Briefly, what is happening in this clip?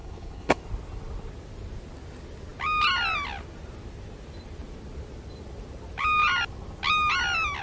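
A pair of sarus cranes trumpeting their unison call, the courtship duet of a mated pair.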